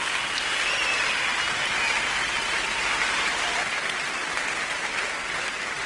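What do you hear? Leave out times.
Audience applauding, with a few high whistles, slowly fading out.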